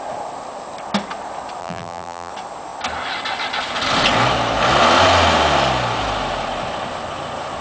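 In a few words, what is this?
van engine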